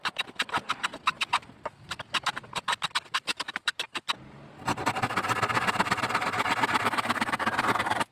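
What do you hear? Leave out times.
Hand plane shaving a hardwood board in rapid repeated strokes.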